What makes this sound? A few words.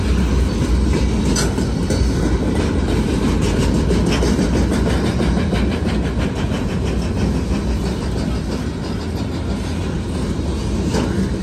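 freight train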